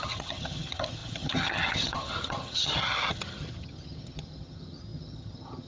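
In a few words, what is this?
sizzling skillet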